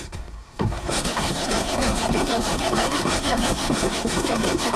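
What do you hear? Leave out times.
Wooden-framed wire-mesh sand riddle being shoved rapidly back and forth on the steel rails of a foundry molding bench, with wood scraping on the rails and molding sand rasping through the screen as it is sifted for tempering.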